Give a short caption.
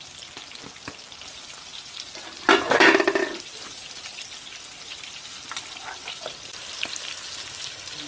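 Garlic cloves pounded with a wooden pestle in a wooden mortar.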